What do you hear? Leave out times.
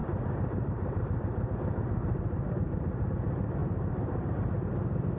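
Chopper motorcycle running under way, a steady, loud, low rumble throughout.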